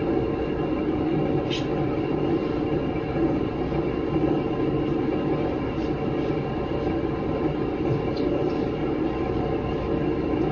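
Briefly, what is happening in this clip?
KiHa 11 diesel railcar running with a steady, unchanging engine drone, with a couple of faint clicks.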